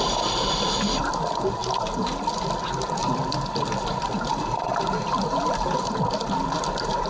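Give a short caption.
Scuba diver breathing through a regulator underwater.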